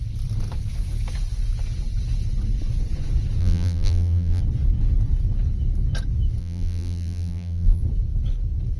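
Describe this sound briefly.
Car driving along a rough forest dirt track, heard from inside the cabin: a steady low rumble with scattered faint clicks and knocks.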